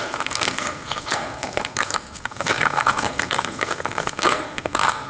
Sound effects > Human sounds and actions
OBJECTFashion makeup cloth disaster looking makeup bag NMRV FSC2
Looking inside of a makeup bag Makeup unorganized and desperate movements
Bag, Heavy, makeup